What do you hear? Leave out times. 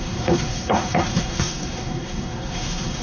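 Metal spoons clinking and scraping against a small pot and a sauce jar as sauce is scooped out and spread on pizza crusts: scattered short knocks, a few close together, over a steady low hum.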